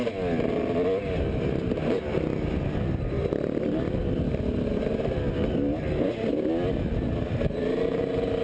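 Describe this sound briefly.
Off-road vehicle engine revving hard and easing off over and over as it accelerates and slows around a dirt motocross track, with wind rushing on the microphone.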